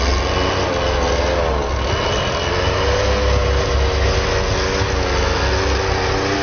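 Backpack leaf blower's small engine running steadily, its pitch wavering slowly up and down.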